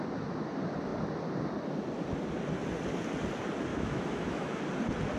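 Mountain stream running over rocks and shallow riffles: a steady rush of water.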